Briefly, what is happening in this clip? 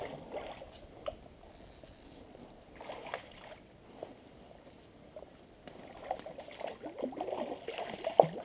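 Hooked trout thrashing at the surface of a shallow creek, splashing in irregular bursts.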